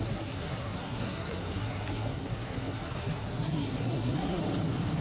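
Outdoor meadow ambience: a steady low rumble with a few faint, short high chirps, likely small birds.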